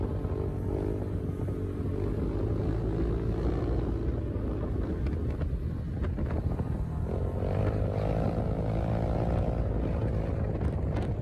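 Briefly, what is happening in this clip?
Motorcycle engine sound heard from a Honda PCX 150 scooter while it is ridden, with wind noise; the engine pitch rises and falls with the throttle.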